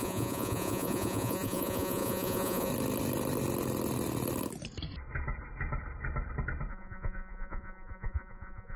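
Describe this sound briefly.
Miniature two-cylinder four-stroke boxer gasoline engine model (3.2 cc, single carburettor) running steadily.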